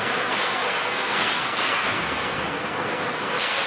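Ice hockey play on a rink: three sharp cracks of stick and puck over steady arena noise.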